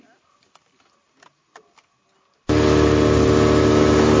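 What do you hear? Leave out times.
Fireworks.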